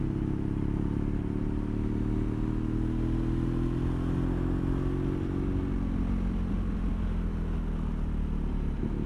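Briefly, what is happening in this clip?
BMW R nineT's 1170 cc boxer-twin engine running under way, heard from the bike. Its note climbs with the revs and drops back at each gear change or throttle lift, several times over.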